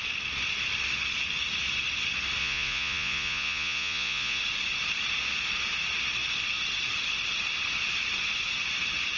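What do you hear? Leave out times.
Steady in-flight noise of a light aircraft heard from a camera mounted on its wing: a loud, even rush of airflow over the camera with the aircraft's drone underneath.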